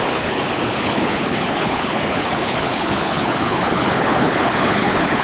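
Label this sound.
ocean waves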